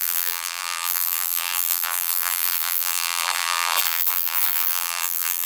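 Low hiss with a few sharp knocks, the clearest two about three and three and a half seconds in; no grinder motor is heard.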